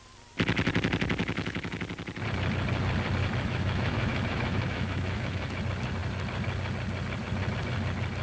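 Tank engines running with a steady low rumble. It comes in suddenly about half a second in as a rapid clatter that settles into the rumble after about two seconds, and it drops out briefly near the end.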